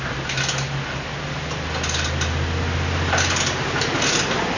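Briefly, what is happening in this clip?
Ratchet wrench worked back and forth on a bolt at an outboard's bracket.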